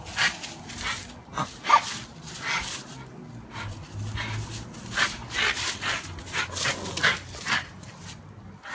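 Small dog making short excited barks, yips and whines in a quick irregular series while chasing bees, the loudest about one and a half seconds in.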